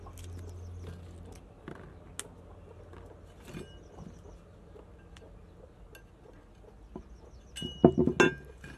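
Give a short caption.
Small clicks and rustles of garlic cloves being peeled by hand.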